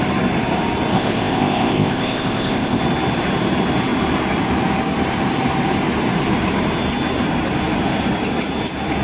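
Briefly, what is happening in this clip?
CNC rotary-table surface grinder running steadily, its wheel surface-grinding a table of steel scissor blades under flooding coolant: an even mechanical grinding noise with a faint high steady tone.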